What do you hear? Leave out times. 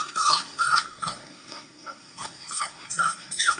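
Recording of puppies crying, played back from a device.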